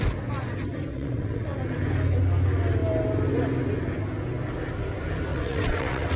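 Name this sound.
hair clipper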